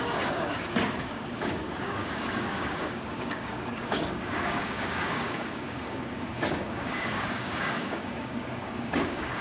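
Die-cutting and hot-stamping machine running with steady mechanical noise and a sharp knock from each press stroke about every two and a half seconds; the knocks near the start and near the end are the loudest.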